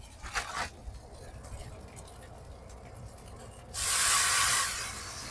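Water poured into a hot cast iron skillet of turkey burgers: a sudden loud sizzle of steam about three and a half seconds in, easing after a second into a softer steady hiss.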